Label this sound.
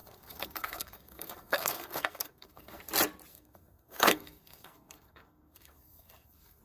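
cordless driver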